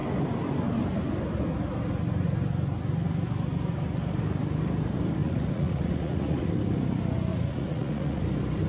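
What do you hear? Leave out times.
A constant loud rumble like road traffic, with indistinct voices running through it.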